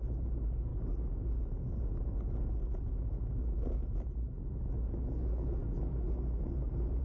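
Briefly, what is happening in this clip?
Wind buffeting a bike-mounted camera's microphone, with road rumble from a road bike rolling along pavement: a loud, steady low rumble with a few faint ticks and knocks scattered through it.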